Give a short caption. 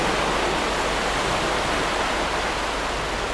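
Ocean surf: a steady rush of breaking waves that swells and eases slowly.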